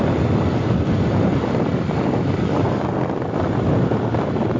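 Steady wind rumble on the microphone of a moving motorcycle, mixed with the bike's running and road noise.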